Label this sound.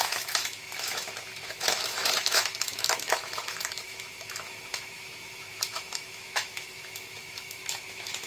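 plastic packet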